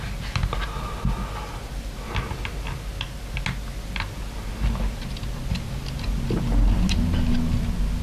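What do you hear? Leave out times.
Light, scattered clicks and taps of a small screwdriver and fingers working on the plastic body of a Panasonic HC-V180 camcorder as its tiny screws are taken out.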